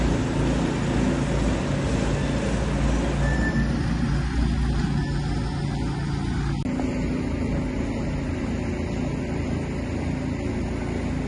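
An engine running steadily, with a low hum and a hiss over it, most likely the motor pump that feeds the spray hoses. The sound shifts abruptly about six and a half seconds in.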